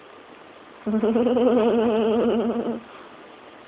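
A drawn-out hummed "mmm" of a voice during a long kiss on the cheek, held steady for about two seconds from a second in, its tone wavering slightly.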